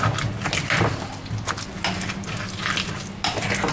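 Metal spoon stirring thick buckwheat-flour batter with potato slices in a glass bowl: soft squelching, with a few sharp clinks of the spoon against the glass about a second apart.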